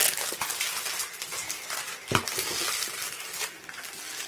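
Crinkly plastic candy wrapper rustling as it is handled, loudest near the start, with a brief thud about two seconds in.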